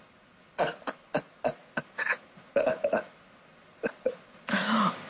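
People laughing in short, breathy bursts, a few a second, building to a longer run of laughter near the end.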